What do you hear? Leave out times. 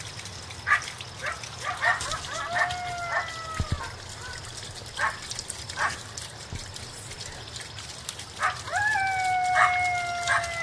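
A pack of coyotes howling and yipping: several wavering howls overlap in four bouts with pauses between, mixed with short sharp yips.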